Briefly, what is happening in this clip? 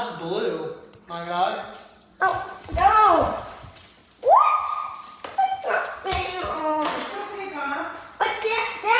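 People's voices talking and calling out, with sharp rises and falls in pitch, but no words clear enough to make out.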